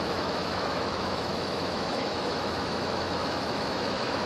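Steady rushing noise of wind and sea with no distinct events, over a faint steady low hum.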